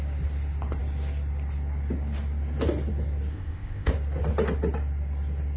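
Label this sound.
puppy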